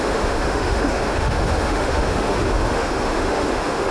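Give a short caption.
Shallow, stony stream rushing steadily over rocks around the wader.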